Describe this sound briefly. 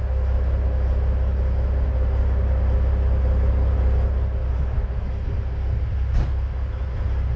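Dump truck's diesel engine idling with a steady low rumble.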